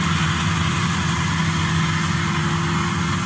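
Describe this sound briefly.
Maxxi Bimo 102 rice combine harvester working in a paddy field: a steady engine hum under the hiss of its cutting and threshing machinery.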